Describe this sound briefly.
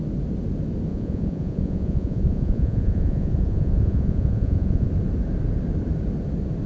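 Low rumbling noise from wind buffeting the camera's microphone, swelling and easing slowly.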